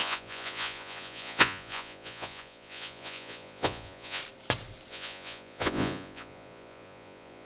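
Plastic cling wrap crinkling as hands press and shape a wrapped block of scone dough, with several sharp knocks as the block is tapped square against a granite countertop. The handling stops about two-thirds of the way through.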